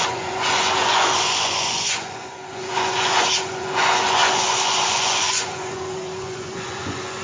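Numatic Henry cylinder vacuum cleaner running, its metal wand sucking wood chips and sawdust out of freshly drilled lock-mortice holes in a door edge. It is a steady hiss and motor hum that swells and dips several times as the nozzle moves over the holes, and it is a little quieter over the last couple of seconds.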